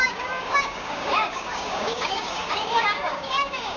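A group of people calling out and shouting over one another in excited, high-pitched voices, with no single voice standing out.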